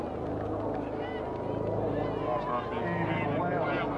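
People talking outdoors, with a steady low hum underneath.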